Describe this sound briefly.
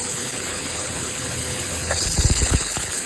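Pieces of sausage sizzling in hot oil in a cast-iron skillet, a steady loud hiss.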